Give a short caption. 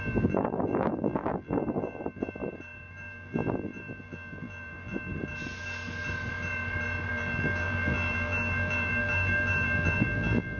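Level-crossing warning bell ringing continuously, over the low steady hum of a VIA Rail diesel locomotive idling at the station. Irregular louder rumbles come and go.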